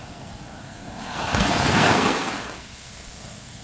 La Faute-sur-Mer, France - The sea during high tide
Recording of the sea during high tide. As the beach is wide, the waves are big and strong.
May 2018